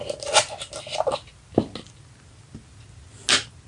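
Board-game cards and cardboard counters being handled on a table: light rustling and small ticks for the first second and a half, a short tap, then one sharp tap about three and a half seconds in.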